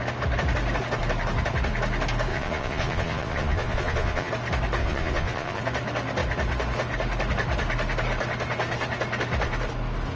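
Plastic shaker bottle of meal-replacement shake being shaken hard and fast, the liquid and powder sloshing and knocking in quick strokes, several a second. The shaking stops near the end.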